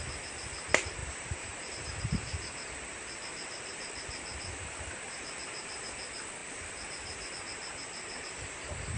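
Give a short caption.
Insects chirping in short trains of rapid pulses, repeating through the whole stretch.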